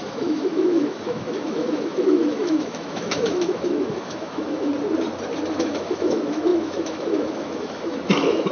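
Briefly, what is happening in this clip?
Several pigeons cooing, their coos overlapping without pause.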